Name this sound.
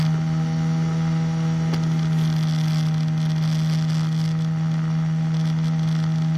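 aircraft engine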